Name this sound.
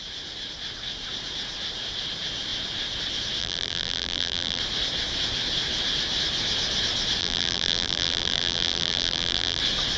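insects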